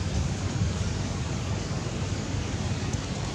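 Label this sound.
wind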